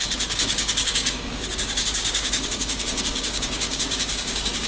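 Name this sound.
head massage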